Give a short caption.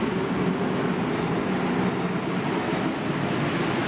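Santiago Metro train running at the platform: a steady loud rumble, with a motor whine that climbs in pitch and later falls away.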